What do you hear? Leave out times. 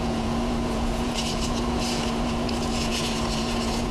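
Paper instruction sheets and snapshots handled and shuffled by hand: soft, intermittent rustles with a few light clicks, over a steady low hum.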